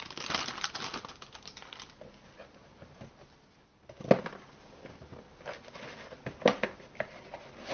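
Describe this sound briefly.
Clear plastic bag around a camera lens crinkling and rustling as it is handled and unwrapped, with scattered sharp clicks and taps from the cardboard box and packaging.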